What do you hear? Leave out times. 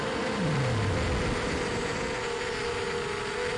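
ZMR250 FPV quadcopter's brushless motors and 5x4 propellers whining steadily in flight, the pitch wavering slightly with throttle, heard through the onboard camera with low wind rumble.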